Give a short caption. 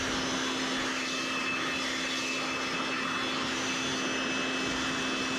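Handheld electric air blower running steadily, blowing thick dust out of an air-conditioner condensing unit: a constant motor hum under a rushing of air.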